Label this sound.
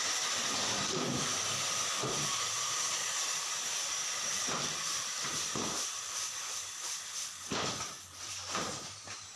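woodworking machine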